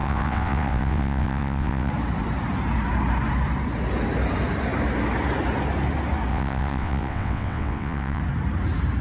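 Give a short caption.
Road traffic noise.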